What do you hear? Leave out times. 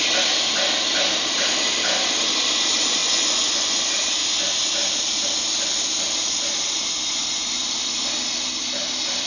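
CNC plasma cutter's torch cutting sheet metal: a steady, loud hiss of the plasma arc and its air jet.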